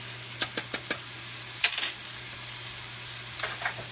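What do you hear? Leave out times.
Steady sizzling hiss of food cooking on the stovetop.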